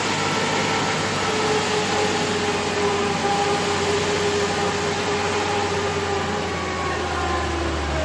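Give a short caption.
Cable logging yarder's diesel engine running steadily under load.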